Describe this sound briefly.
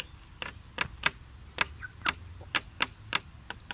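Rooster pecking into a plastic tray on a wooden crate.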